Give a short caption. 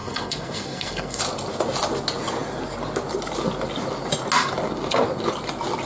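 Forks clinking and scraping against a metal baking tray of nachos: a scattering of sharp clicks.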